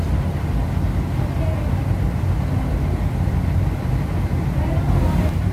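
Steady low rumble of background room noise, with faint voices now and then.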